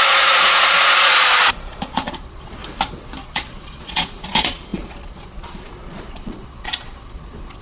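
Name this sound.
power tools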